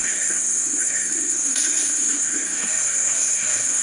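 Steady, high-pitched chorus of forest insects, with a single faint click a little under two seconds in.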